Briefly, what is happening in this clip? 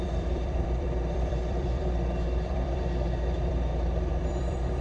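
Intermodal freight train's trailer-carrying cars rolling past a grade crossing: a steady rumble.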